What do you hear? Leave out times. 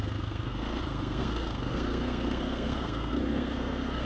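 KTM dual-sport dirt bike engine running while riding singletrack, rising and falling in pitch as the throttle is worked.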